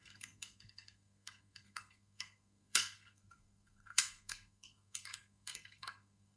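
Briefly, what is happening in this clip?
Metal picking tools clicking and scraping against the levers and warding inside a vintage Century four-lever hook-bolt mortice lock as it is picked: quite a bit of noise, in irregular small clicks with a few louder ones.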